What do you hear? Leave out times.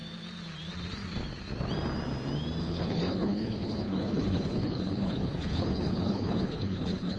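X550AIOP quadcopter's electric motors and propellers buzzing, heard from a camera on the craft itself, with a high motor whine above the propeller hum; the pitch wavers as the throttle changes.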